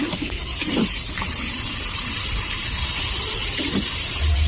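Garlic cloves sizzling as they fry in very hot oil in a pan, a steady hiss broken by a few light clicks of the spatula.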